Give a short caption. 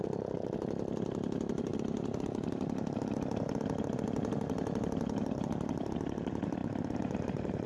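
Vintage Mall chainsaw engine idling.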